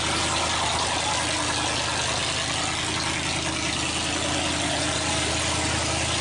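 Exposed supercharged V8 of a hot rod idling loudly as the car creeps past at walking pace, in a line of classic cars. The engine note holds steady, with no revving.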